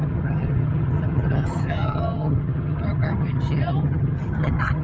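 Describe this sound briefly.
Car driving, heard from inside the cabin: a steady low road and engine rumble throughout, with women laughing and talking over it.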